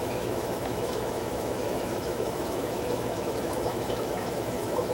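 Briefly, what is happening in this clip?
Steady trickling, running-water noise with a faint low hum under it, unchanging throughout, typical of aquarium filtration running.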